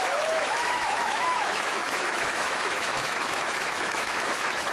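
Crowd applauding and cheering, with a few wavering whoops in the first couple of seconds, then steady clapping.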